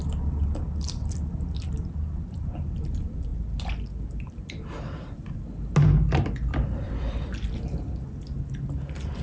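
Thick spicy gravy pouring from a glass bowl over whole cooked fish on a serving tray, with scattered wet drips, splats and small clicks. One loud, sharp knock about two-thirds of the way in, as the glass bowl is set down on the tray.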